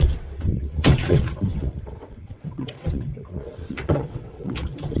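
Water sloshing and splashing in the bottom of a small fishing boat, with several sharp knocks, the loudest about a second in.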